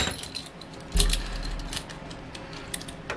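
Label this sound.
hand tools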